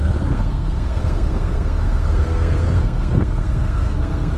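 Motorcycle running at speed, its engine under a steady rumble of wind buffeting the microphone, with a brief knock about three seconds in.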